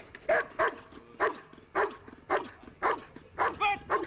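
Belgian Malinois barking repeatedly at a helper holding a bite sleeve at a protection-sport hide, about two loud barks a second.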